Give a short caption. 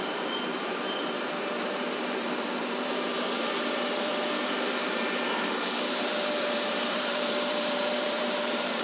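Two-screw, double-layer (AB) blown film extrusion machine running: a loud, steady whir from its extruder motors and air blower, with a few constant hums under a strong high hiss.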